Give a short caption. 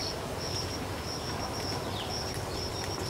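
Forest wildlife ambience.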